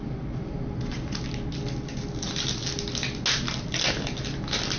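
The wrapper of a 1998 Score football card pack crinkling as it is handled and torn open. Sharp crackles come from about two and a half seconds in, the loudest about halfway through.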